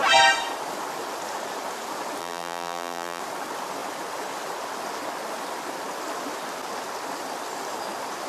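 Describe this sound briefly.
Mountain stream water flowing steadily.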